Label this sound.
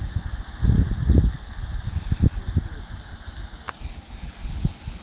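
wind noise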